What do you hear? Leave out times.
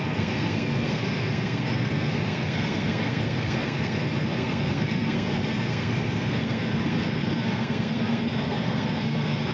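Steady rumble of a train running across a railway bridge, heard from on board.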